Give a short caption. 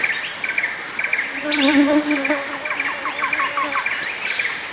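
Tropical forest ambience: insects buzzing in repeated short trills, with birds giving short high whistles throughout.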